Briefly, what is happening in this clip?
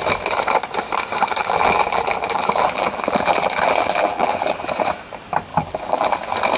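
A plastic mailer bag and plastic-wrapped items crinkling and rustling as the package is handled and emptied onto a wooden table, with many small clicks and knocks.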